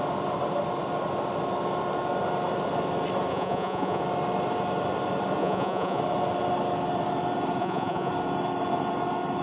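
San Rocco MEC 3 horizontal boring machine running, a steady machine hum with a few steady whining tones that hold the same pitch throughout, as it is driven along its cross (X) axis.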